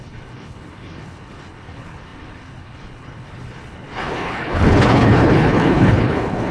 Soundscapes > Urban
250827 182841 PH Traffic and very loud thunderclap in Manila
Traffic and very loud thunderclap in Manila. I made this recording from the entrance of the Mall of Asia, located in Manila, Philippines. One can hear traffic in the wide wet street in front of the mall, and a very loud thunderclap on the left at #0:23. Quite impressive ! Recorded in August 2025 with a Zoom H5studio (built-in XY microphones). Fade in/out applied in Audacity.